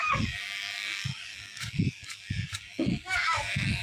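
Electric hair clippers running with a steady buzz for about a second and a half in the first half, trimming the fade at the nape, then a few light clicks.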